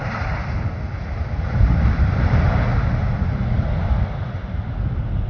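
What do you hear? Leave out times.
Jet engines of an Emirates Boeing 777 rumbling as it rolls along the runway, heard at a distance with heavy wind buffeting the microphone.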